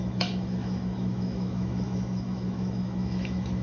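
Steady low hum, with one light knock about half a second in as a wooden spatula works a Salisbury steak out of gravy in a slow cooker crock.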